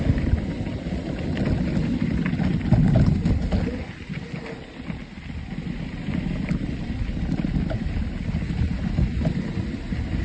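Wind buffeting the microphone and mountain bike tyres rumbling over a dirt singletrack trail, with scattered clicks and rattles from the bike. The rumble eases briefly about four seconds in, then picks up again.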